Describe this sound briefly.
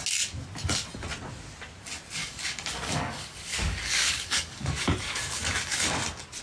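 Shoji rice paper rustling and crinkling as a trimmed offcut strip is pulled away from the panel and handled, with scattered small scrapes and taps of hands and a tool on the paper.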